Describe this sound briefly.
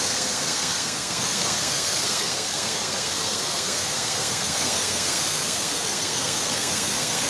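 The Neelum River in flood, a fast, muddy, churning torrent, rushing with a steady, even noise of water.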